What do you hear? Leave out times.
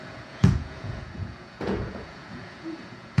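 Four short thuds and knocks.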